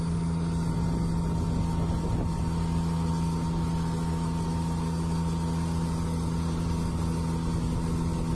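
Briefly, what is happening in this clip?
Ranger MN-F2000 diesel vacuum street sweeper running at a constant engine speed while sweeping: a steady, unchanging engine and vacuum-system drone at one pitch, with a noisy rush over it.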